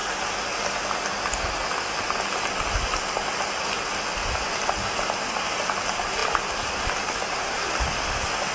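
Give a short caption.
A fine-tip ink pen drawing short strokes on a paper tile: a soft crackly scratching over a steady hiss, with irregular soft low thumps as the hands press on and shift the tile.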